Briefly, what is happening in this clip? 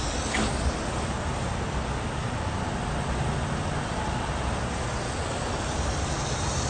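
Steady rumble of idling diesel semi trucks at a truck-stop fuel island, an even drone with no single event standing out.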